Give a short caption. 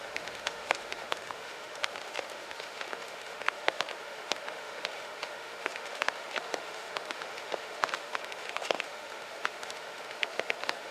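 Steady rush of a swollen river pouring over a weir.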